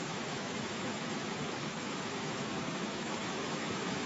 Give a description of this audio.
Recording of crickets and wind from a shelter in Haloze.